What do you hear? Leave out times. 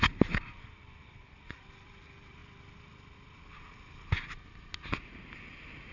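Small motorcycle taxi running along a rough dirt track, heard from the pillion seat: a faint engine hum that rises and falls a little over steady road and wind noise.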